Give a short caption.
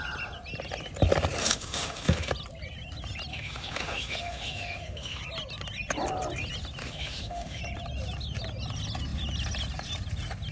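Newly hatched quail chicks peeping and chirping in a plastic bowl.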